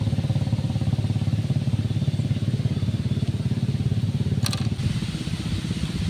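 A small engine running steadily with an even, rapid low chugging, with a short crackle about four and a half seconds in.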